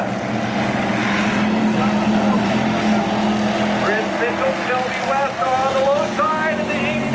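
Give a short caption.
Dirt-track race car engines running as the cars circle the oval, with people's voices over them.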